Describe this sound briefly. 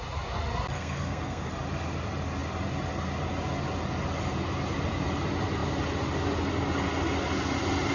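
Bulldozer diesel engine running steadily with heavy machinery noise.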